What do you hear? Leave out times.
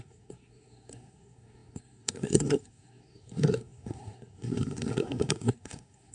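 Cardboard box being worked open with small spring-loaded pliers at the nails that hold it shut. Irregular bursts of scraping and clicking.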